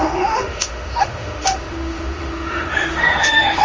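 Several sharp clicks of small pet nail clippers cutting a puppy's nails. A rooster crows in one drawn-out call near the end.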